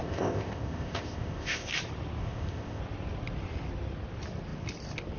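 Handling noise from refitting a front wheel axle and its spacer: a sharp knock at the start, a few small clicks, then two short scrapes about one and a half seconds in, with faint clicks after.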